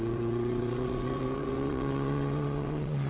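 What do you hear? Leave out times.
Turbocharged H22A four-cylinder engine of a third-gen Honda Prelude accelerating hard, heard from inside the cabin.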